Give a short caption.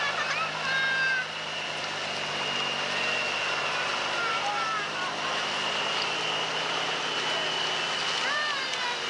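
Diesel engine of a cab-over tractor truck pulling a parade float, running steadily at low speed, with people's voices and calls around it.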